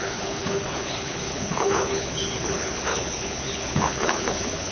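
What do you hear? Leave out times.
A steady, high-pitched chorus of insects, with scattered soft knocks and a few brief high chirps.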